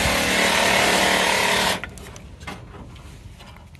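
A power tool running with a loud, steady hiss and a faint hum underneath, cutting off abruptly about two seconds in; after that only faint clicks of small parts being handled.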